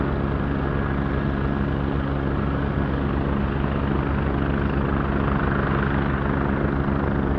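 Boeing 787-8 Dreamliner's GEnx-1B turbofan engines at climb power just after takeoff: a steady jet rush with a low drone of steady tones underneath, heard from the ground as the airliner climbs away.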